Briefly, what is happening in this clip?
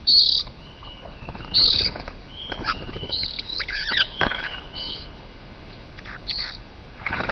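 Oriental magpie-robin calling.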